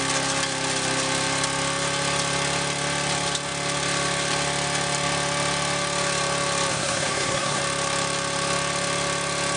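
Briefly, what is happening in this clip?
Lawn mower engine running at speed while branches are pushed down a funnel into its spinning blade and chipped, giving a steady noise of wood shredding over the engine.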